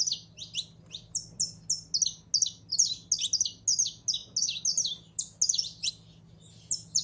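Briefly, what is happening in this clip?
Saffron finch singing.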